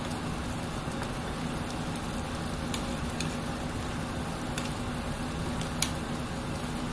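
Tomato sauce faintly sizzling in a frying pan as spaghetti and chicken meatballs are stirred with a wooden spatula. A few short clicks of the spatula against the pan are heard, the sharpest about six seconds in.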